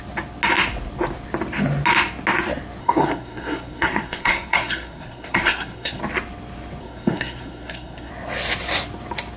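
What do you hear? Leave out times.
Eating at close range: a wooden spoon clicking and scraping against a ceramic bowl, chewing, and a few slurps of chicken broth from the spoon.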